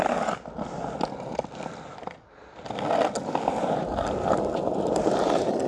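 Skateboard wheels rolling over rough alley asphalt, a continuous gritty rolling noise with small scattered clicks. It drops off briefly about two seconds in, then picks up again as the board rolls on.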